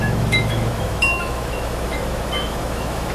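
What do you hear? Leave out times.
Wind chimes tinkling irregularly, single light rings at several pitches scattered all through, with a low drone underneath for about the first two-thirds.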